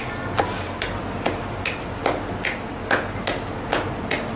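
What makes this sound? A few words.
dough slapping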